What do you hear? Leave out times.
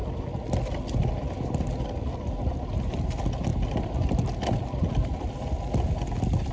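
Bicycle riding along a dirt trail: steady tyre noise and a low rumble.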